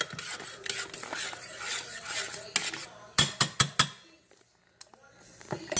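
A spoon stirring baked beans in a saucepan, scraping against the pan, then four sharp clinks of the spoon on the pan about three seconds in, and another clatter near the end.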